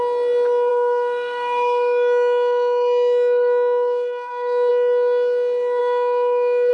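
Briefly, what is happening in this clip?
American Signal Corporation Tempest T-128 outdoor warning siren sounding a steady alert tone: one unwavering pitch, swelling and fading in loudness as its horn rotates.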